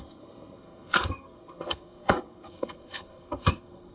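Kitchen bowls and a ceramic mortar being handled and set down on a countertop: an irregular series of about nine sharp clinks and knocks, the loudest a little past two seconds in.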